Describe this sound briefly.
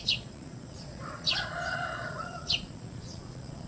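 Small birds chirping outdoors: short, sharp high notes scattered irregularly throughout.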